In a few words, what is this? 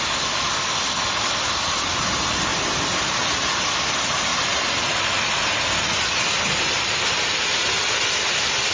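cutting torch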